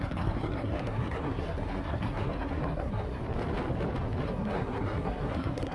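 Motorcycle on the move: a steady rush of wind over the microphone, with engine and road noise underneath, strongest in the low end and even throughout.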